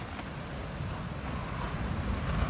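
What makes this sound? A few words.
icebreaker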